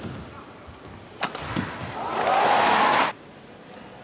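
Two sharp strikes of a shuttlecock off badminton rackets, about a second and a half apart, then an arena crowd cheering loudly for about a second as the rally is won. The cheer cuts off suddenly.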